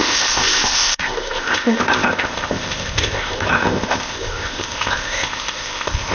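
Masala-coated parotta pieces deep-frying in hot oil in an iron kadai, sizzling steadily as they are stirred with a wire strainer spoon, with scattered light clinks of metal on the pan.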